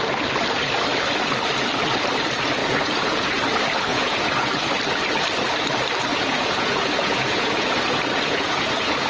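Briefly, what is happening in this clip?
A stream running, a steady rush and trickle of water.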